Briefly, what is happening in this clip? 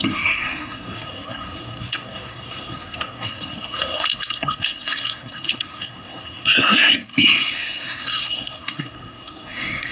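Water sloshing and dripping around a man standing waist-deep as he works rope around bamboo slats.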